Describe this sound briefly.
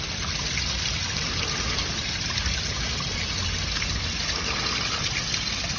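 A small waterfall: a thin stream of water trickling down a rock face into a pool, a steady, even rush of water.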